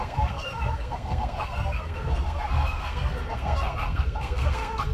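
A flock of birds calling, many short goose-like honks overlapping without a break.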